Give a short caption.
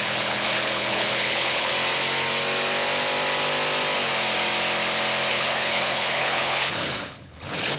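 A 1981 GMC pickup's engine revving in repeated bursts.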